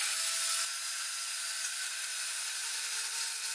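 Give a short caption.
Portable band saw running and cutting steel bicycle gooseneck tubing, a steady, fairly quiet and thin-sounding saw noise with no low end.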